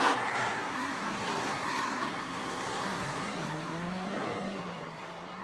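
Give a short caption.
A car driving past.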